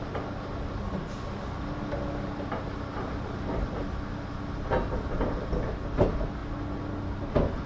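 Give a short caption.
Scattered sharp knocks and thumps on a wooden trailer deck, about six of them, from footsteps and a heavy old cast-iron bandsaw being handled, over a steady low hum like an idling engine.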